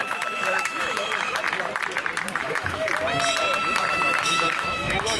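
Small crowd of spectators clapping and calling out in celebration of a goal, with scattered sharp claps throughout. Two long steady high tones sound over them, each lasting about a second and a half.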